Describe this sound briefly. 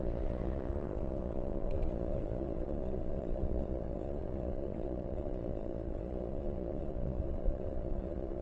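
Bicycle tyres rolling steadily on an asphalt road, with wind buffeting the microphone.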